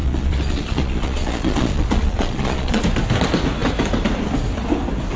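Small hard wheels of a rolling suitcase clattering over cobblestones in a rapid, uneven rattle, loudest about one and a half to three and a half seconds in, with footsteps on the stones.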